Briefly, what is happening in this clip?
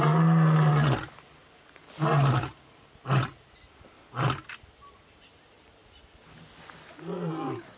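Male lion roaring.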